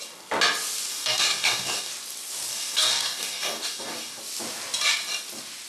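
Spatula and tongs scraping and knocking against a nonstick frying pan as small whitebait patties are turned over, a handful of irregular strokes over a light frying sizzle.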